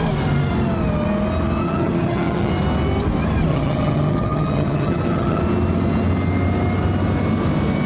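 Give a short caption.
A car engine accelerating hard through the gears.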